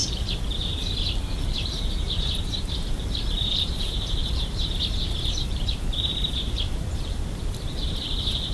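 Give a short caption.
Songbirds singing in the background: a steady high twittering chorus.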